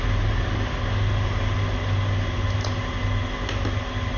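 A steady low hum, with two short clicks about three seconds and three and a half seconds in.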